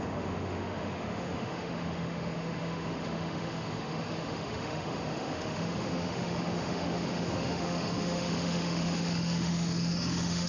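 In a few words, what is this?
engine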